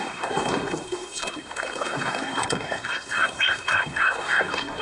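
Geese honking: a quick run of repeated calls in the second half, after a stretch of mixed noise with a few knocks.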